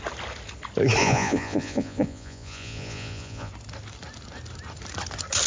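A quick run of short animal calls about half a second in, each rising and falling in pitch, then a brief loud burst of noise near the end.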